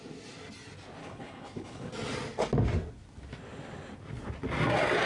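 A foam seat cushion on a wooden seat board being turned over and set down on a wooden workbench: soft rustling of the foam and plastic wrap, one thump about two and a half seconds in, and louder rustling and sliding near the end.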